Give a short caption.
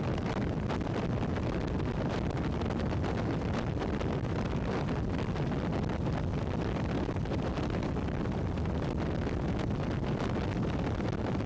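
Tow boat's engine accelerating for a barefoot water-skier's deep-water start.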